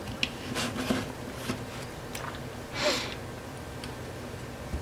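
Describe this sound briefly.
Light metal clicks and taps of a small Allen key being picked out and handled.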